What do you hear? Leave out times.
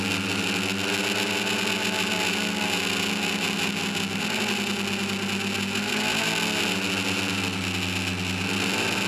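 Quadcopter drone's electric motors and propellers humming steadily, heard from the camera mounted on the drone itself.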